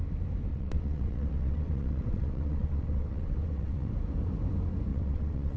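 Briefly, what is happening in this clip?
Car driving at a steady pace: a constant low rumble of engine and road noise that does not change.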